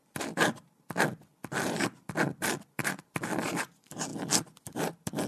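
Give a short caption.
A pen writing on paper.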